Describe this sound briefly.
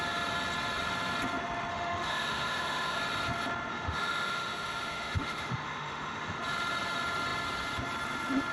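Metal lathe turning a metal pulley blank with a TNGG carbide insert: a steady whine with several held tones, and a higher cutting hiss that switches on and off several times as the tool feeds.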